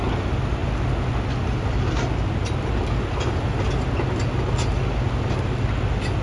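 Heavy construction machinery running with a steady low rumble, with a few faint sharp clicks scattered through.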